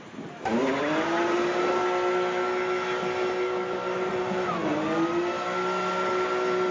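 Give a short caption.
BMW E30 doing a burnout.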